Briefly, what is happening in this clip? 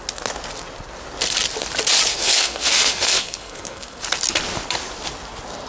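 Irregular bursts of crackling and rustling, as forest-floor leaves and soil are disturbed.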